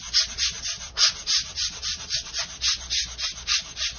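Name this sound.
brush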